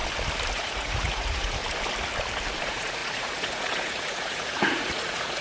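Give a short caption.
Steady rushing of running water, like a stream.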